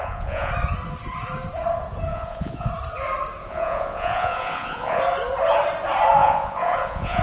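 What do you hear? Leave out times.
A pack of beagles running a rabbit, baying in the brush.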